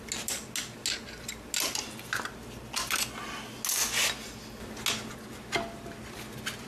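Irregular metallic clicks and clinks of a hand tool and bolts as the Allen bolts holding the rear brake caliper are worked loose, about a dozen sharp clinks at uneven intervals. A faint steady low hum sits under them.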